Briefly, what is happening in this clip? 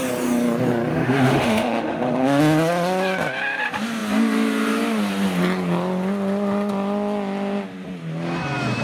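Rally cars driven flat out one after another, engines revving high and falling back through quick gear changes and braking for corners.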